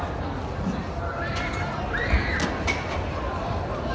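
Echoing ambience of a large indoor sports dome: a steady low rumble under scattered voices, with a sharp knock a little past halfway, two lighter clicks right after, and a brief high call.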